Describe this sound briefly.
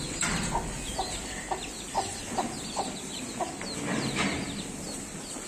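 Hen clucking.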